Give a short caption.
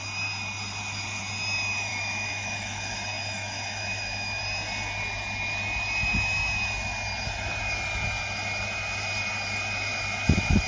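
Electric coaxial model copter hovering, its motors and contra-rotating propellers giving a steady high whine over a low hum.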